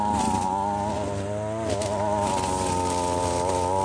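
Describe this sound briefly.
Two-stroke petrol string trimmer running at high speed, its pitch wavering down and up several times as the line cuts through long grass.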